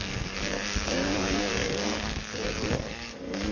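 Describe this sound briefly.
A GasGas 85MX two-stroke motocross engine on the trail, revving up and easing off again and again as the rider works through the gears, with wind noise on the helmet microphone.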